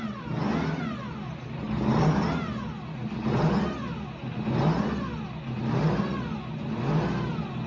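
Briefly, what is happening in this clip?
Detroit Diesel 8V71T, a turbocharged two-stroke V8 diesel with a Roots blower, running just after a cold start.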